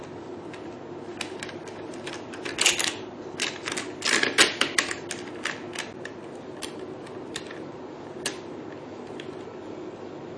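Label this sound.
handle holder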